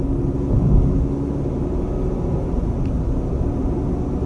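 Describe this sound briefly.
Car engine and tyre road noise heard from inside the cabin.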